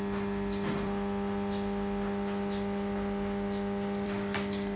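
Steady electrical mains hum, with a faint click about a second in and another near the end.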